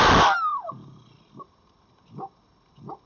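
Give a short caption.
Red foxes calling: a string of short, separate barks and huffs.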